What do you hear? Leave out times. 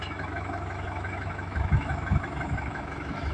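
Indo Farm tractor's diesel engine running steadily while it works its front loader.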